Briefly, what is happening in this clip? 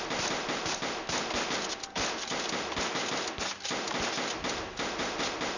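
Rapid automatic fire from a Nerf Rival blaster.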